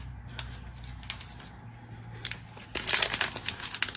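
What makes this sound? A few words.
card pack wrapper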